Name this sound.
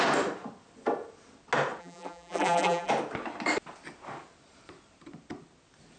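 file, drill press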